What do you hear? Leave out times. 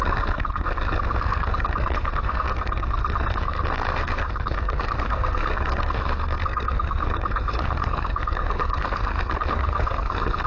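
Engine of a motorized outrigger fishing boat (bangka) running steadily under way, over wind and water noise from rough sea.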